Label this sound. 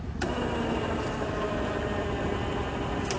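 winch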